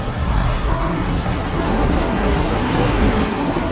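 Ocean surf breaking on a beach, a steady rush, mixed with wind buffeting the microphone, which adds a heavy low rumble.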